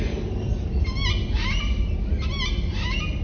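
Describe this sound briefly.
Several birds calling and chirping, short calls repeated over and over, over a steady low background rumble.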